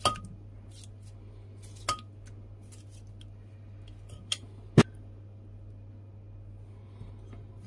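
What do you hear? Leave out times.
Kitchen knife blade clicking against a clay mortar as a tomato is sliced by hand over it: about a dozen sharp, irregularly spaced clinks with a short ring, over a steady low hum.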